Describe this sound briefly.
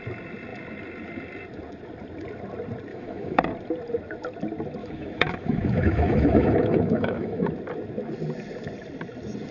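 Underwater sound of a scuba diver breathing through a regulator.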